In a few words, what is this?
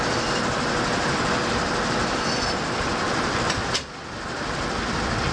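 sawmill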